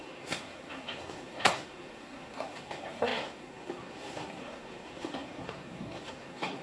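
Foil-faced rigid foam insulation board being handled and pressed into a garage door panel: scattered crinkles, rustles and light knocks, the sharpest knock about two seconds in.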